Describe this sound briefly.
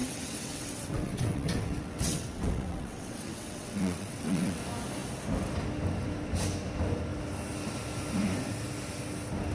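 Challenge CMT-130 automatic cutter/trimmer running.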